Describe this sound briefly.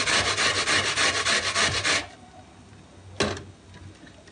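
An onion being grated by hand on a stainless steel box grater: rapid, regular rasping strokes.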